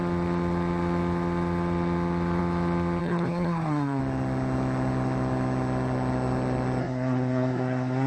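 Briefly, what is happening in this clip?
Motor and propeller of a BlueWing RC flying wing running at a steady pitch, heard from a camera mounted on the wing.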